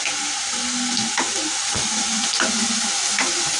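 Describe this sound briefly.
Thin potato and gram-flour bhujiya strands deep-frying in hot oil in a steel kadhai: a steady sizzle with scattered sharp crackles.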